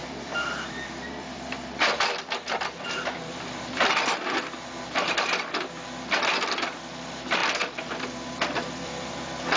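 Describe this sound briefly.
Kubota KX71-3 mini excavator's diesel engine running steadily under hydraulic load, while its steel bucket scrapes and clanks against stones and soil in a trench.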